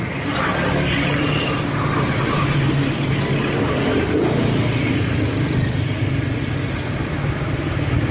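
Steady rumble of motor traffic passing close by.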